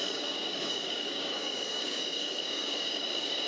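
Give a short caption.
Jet fighters' engines running on the ground, a steady high whine over a broad rumble. The sound changes abruptly in level a few times.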